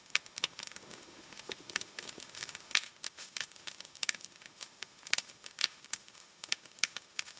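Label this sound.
campfire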